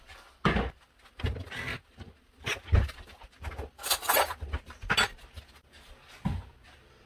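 Kitchen handling noises: a series of separate short knocks, clicks and rustles, about six in all, as a plastic bowl, a drawer and a yogurt tub are set down and handled on a worktop.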